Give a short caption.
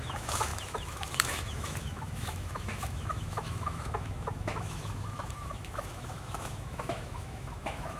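Chickens clucking in the background.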